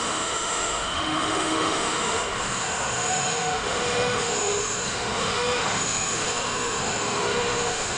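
Table saw running steadily while ripping a plywood panel, the blade cutting through the sheet as it is fed along the fence.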